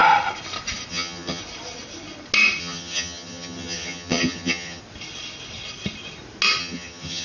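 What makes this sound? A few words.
spoon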